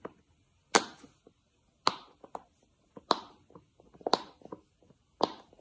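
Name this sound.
pop-it toy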